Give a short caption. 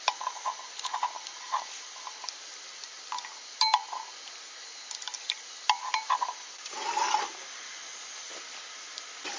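Metal spoon stirring melted chocolate in a double boiler, clinking and tapping against the bowl in quick, irregular strikes.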